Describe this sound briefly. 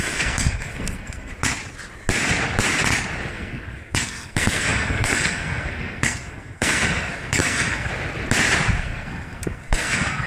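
Fireworks firing shot after shot.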